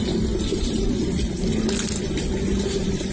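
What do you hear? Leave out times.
Water splashing and sloshing in a steel basin as freshly caught malgi fish are washed.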